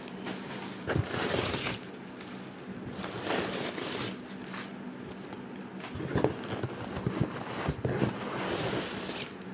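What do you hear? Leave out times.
Crumpled newspaper packing rustling and crackling as it is pulled by hand out of a cardboard box, in uneven handfuls.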